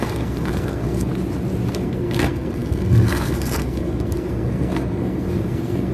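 Supermarket background: a steady low mechanical hum, with a few short clicks and knocks from goods or a shopping cart being handled, the loudest about two and a half seconds in.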